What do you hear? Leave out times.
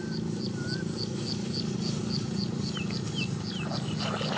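Open-field ambience with birds calling.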